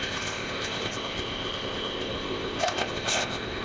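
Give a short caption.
Electric chimney blower on a 2-inch scale live-steam traction engine running to draw the fire while steam is raised.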